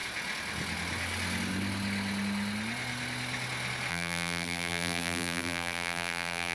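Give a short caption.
Steady motor vehicle engine and road noise.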